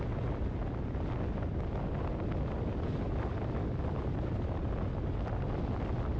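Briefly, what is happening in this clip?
Steady rumble of wind and road noise from a vehicle on the move, with wind buffeting the microphone.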